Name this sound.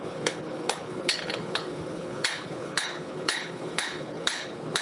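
hammer on anvil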